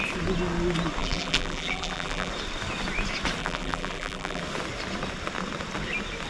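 Footsteps on a dirt trail, irregular short steps, with brief high chirps of small birds and a short low hum in the first second.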